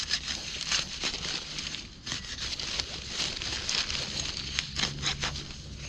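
Dry leaf litter and twigs crackling and rustling as someone moves and crouches in forest undergrowth, with irregular sharp crackles throughout.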